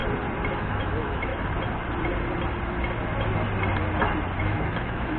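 Audible crossing signal at a traffic-light crossing ticking slowly and evenly, a little more than once a second: the slow wait tick given while the crossing shows red. Steady traffic and wind noise underneath.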